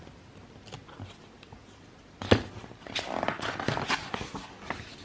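Paper pages of a printed programme being turned by hand: a sharp flick about two seconds in, then a couple of seconds of paper rustling.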